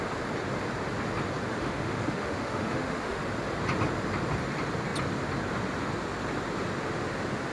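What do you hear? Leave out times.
Rushing river water tumbling over shallow rapids, a steady, even rush.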